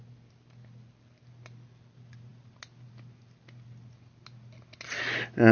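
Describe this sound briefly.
Lock-picking tools in a brass lock cylinder: about seven small, sharp metal clicks at irregular intervals as the pick and tension tool are worked, over a faint steady hum.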